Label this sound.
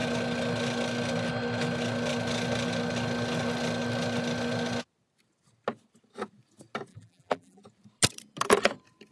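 drill press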